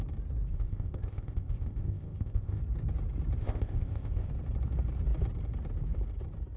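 A vehicle driving over a rough dirt road, heard from inside the cab: a loud, steady low rumble with many small knocks and rattles.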